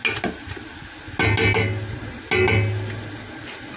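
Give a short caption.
A wooden spatula stirs chicken pieces in a metal pot, knocking and scraping against its sides, over a steady sizzle of the meat frying. The knocks come irregularly.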